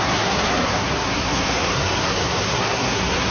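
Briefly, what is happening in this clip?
Whitewater River rushing below Whitewater Falls: a steady, even hiss of fast-flowing water.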